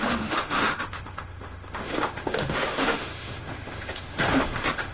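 Cardboard shipping box being worked open by hand: scattered rustling and scraping of cardboard and packing, with a louder bump about four and a half seconds in.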